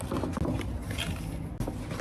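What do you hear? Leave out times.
Stiff paper shopping bag being handled: faint scattered rustles and crinkles of paper.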